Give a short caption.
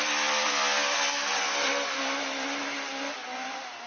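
Rally cars on a gravel forest stage passing one after another, engines revving hard with the pitch rising and falling as they lift off, change gear and power out of the bend.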